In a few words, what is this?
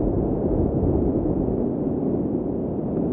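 ocean water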